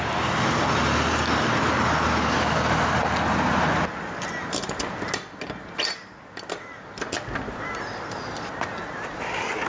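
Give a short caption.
A car engine is switched off with the ignition key.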